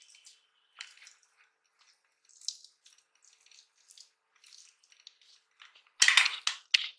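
Boiled potatoes being peeled and mashed by hand on a plate: soft, wet squishing and crumbling sounds, with a louder clatter of knocks near the end.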